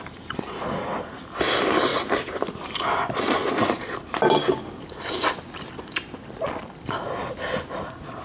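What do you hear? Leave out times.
Close-miked chewing and wet mouth sounds of someone eating braised sheep's head meat, with sticky handling noises and occasional sharp clicks as the meat is pulled off the bones by hand.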